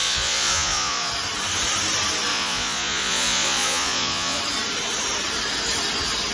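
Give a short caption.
Steady hissing noise of workshop machinery running.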